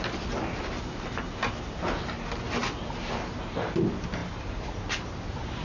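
Dry husk poured from a woven bamboo tray into a clay pot and stirred by hand, giving light rustles and small clicks. A single dull knock comes about two-thirds of the way in and is the loudest sound.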